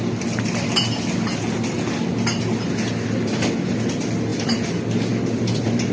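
Supermarket aisle ambience: a steady low hum under a few scattered, sharp metallic clinks and rattles.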